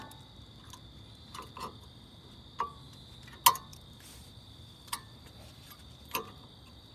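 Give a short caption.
Irregular sharp metallic clicks and knocks of a brake pad being worked and seated into a front brake caliper bracket and its abutment clips, about a dozen.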